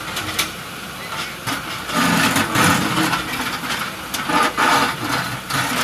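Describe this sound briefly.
Diesel engines of JCB backhoe loaders running under load, with repeated knocks and clatter of the bucket against broken concrete.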